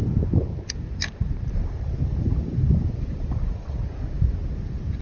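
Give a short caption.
Wind buffeting the microphone, a steady low rumble throughout.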